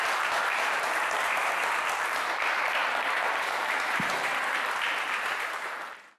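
Audience applauding: steady clapping from a roomful of people, fading out and stopping near the end.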